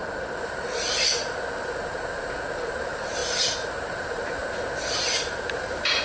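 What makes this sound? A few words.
scraping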